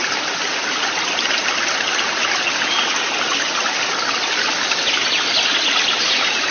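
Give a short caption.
Steady, even hiss like running water, with faint short high chirps now and then.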